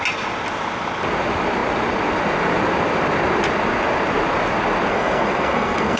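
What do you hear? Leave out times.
Vehicle engines idling: a steady hum that shifts in tone a few times.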